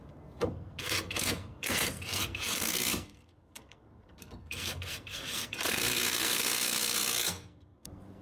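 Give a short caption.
Ozito cordless impact driver running the brake caliper mounting bracket bolts in with a series of short trigger pulls.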